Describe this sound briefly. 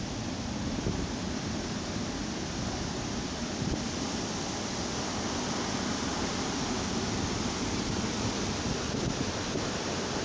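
Ocean surf breaking and washing up the beach.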